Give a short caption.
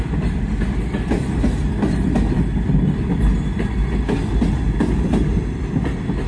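A long train of open-top hopper cars rolling past.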